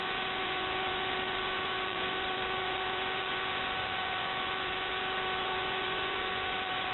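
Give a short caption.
Steady electrical hum and hiss from a small onboard camera's recording circuit: several fixed high whining tones over a constant hiss, unchanged in pitch and level.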